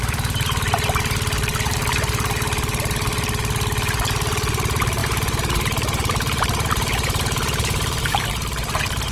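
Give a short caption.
Small motor on a miniature model tractor running steadily with a fast, even putter, driving a little water pump, with a thin stream of water trickling into a tank.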